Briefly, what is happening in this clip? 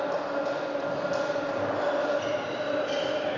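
Table tennis hall ambience.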